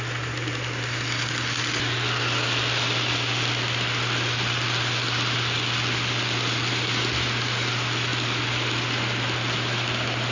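N scale model freight train rolling over plastic-roadbed sectional track, its many small wheels making a steady rattling clatter. There is a brief run of clicks about one and a half seconds in, and a constant low hum sits underneath.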